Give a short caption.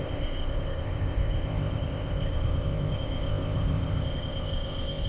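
Loud, steady hum of a ship's machinery in an engine-side compartment, with several constant low tones and a thin high whine above them.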